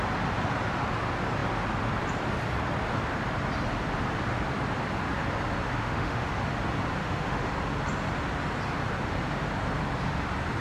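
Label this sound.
traffic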